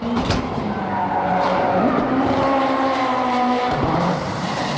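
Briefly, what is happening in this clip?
Ford Fiesta rally car engine revving hard, its pitch swinging up and down as the car drifts.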